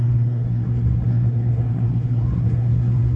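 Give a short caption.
A Jeep's engine running steadily at low crawling speed over slickrock, a constant low drone.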